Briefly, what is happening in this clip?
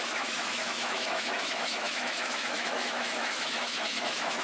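High-velocity pet dryer blowing a steady rush of air through its hose onto a wet dog's coat.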